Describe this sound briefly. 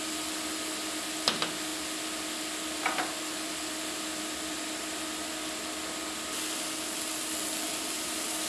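Beef burger patties sizzling on a hot skillet, a steady frying hiss with a few sharp ticks.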